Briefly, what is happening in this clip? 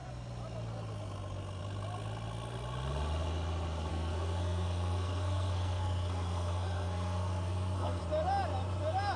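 1964 Unimog's turbo diesel engine labouring as it climbs a steep, muddy slope.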